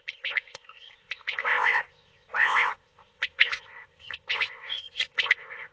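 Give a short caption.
Quail (batair) calling.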